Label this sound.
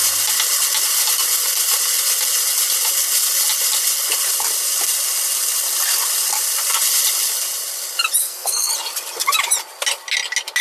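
frying pan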